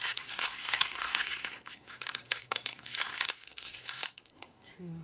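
Clear plastic bag crinkling and crackling irregularly as hands rummage through the paper cut-outs inside it, stopping about a second before the end.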